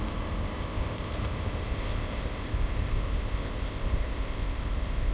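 Steady low background hum with a faint even hiss, like a room's ventilation or equipment noise.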